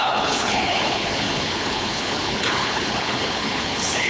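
Steady rumbling ventilation noise of a large indoor hall, with a brief indistinct voice right at the start and a single faint click a little under three seconds in.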